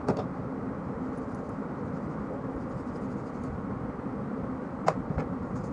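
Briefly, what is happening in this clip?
A few sharp clicks of small hard parts and a bore brush being handled and set down on a plastic tabletop while the stripped pistol is cleaned.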